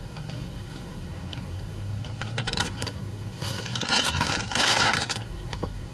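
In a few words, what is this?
paper bag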